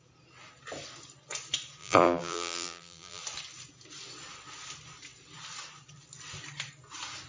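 A single hard clunk about one and a half seconds in, after a few lighter clicks, as a glass bottle and plastic cup are set down. Then hands mix and press wet flour dough in a terracotta dish, with soft irregular scraping and squishing.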